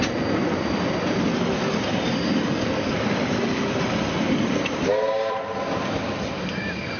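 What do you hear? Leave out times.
A train hauled by the NZR Ka class 4-8-4 steam locomotive No. 942 rolling past, its wheels clattering over the rail joints in a steady, loud rush.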